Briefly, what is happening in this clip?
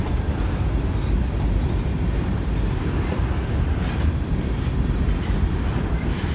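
Freight train of tank cars and covered hoppers rolling steadily past, its wheels giving a constant low rumble on the rails.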